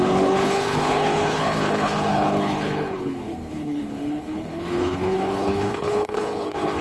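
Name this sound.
car engine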